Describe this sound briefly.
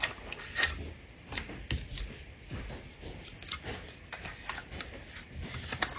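Light clicks and rustles as a plastic Banners Pick a Punch and cardstock strips are handled.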